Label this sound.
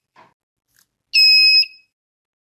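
buzzer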